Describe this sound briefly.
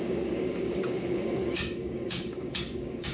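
Hand hammer striking a drift set in the eye of a red-hot steel hatchet head held in a vise, opening the eye.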